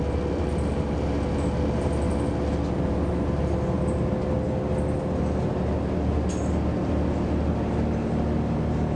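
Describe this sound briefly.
A train running at speed, heard from on board.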